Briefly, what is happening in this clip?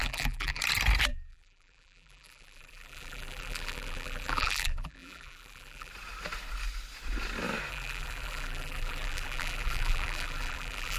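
Off-road motorcycle engine running while riding a trail, its pitch rising and falling with the throttle.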